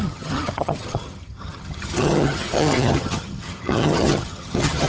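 A man grunting and breathing hard with strain, with three loud heavy exhalations about two, three and four seconds in.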